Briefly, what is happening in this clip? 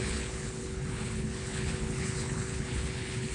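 A motorized power sprayer running steadily with a constant hum, and the hiss of high-pressure fungicide spray leaving the hose wand onto rubber seedlings.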